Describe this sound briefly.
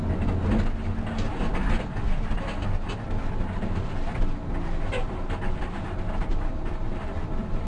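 Hino RK8 bus diesel engine running under way, heard inside the cabin with road rumble and body rattles.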